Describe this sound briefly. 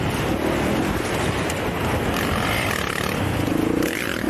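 Motocross dirt bike engine heard from on board, revving up and dropping back again and again as the rider accelerates and shifts gears.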